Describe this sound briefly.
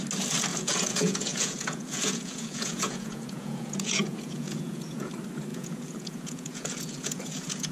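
Footsteps on concrete.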